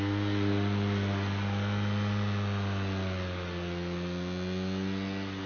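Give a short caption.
EGO 56V Select Cut cordless mower's brushless motor spinning its four-blade cutting stack at full speed, a steady hum.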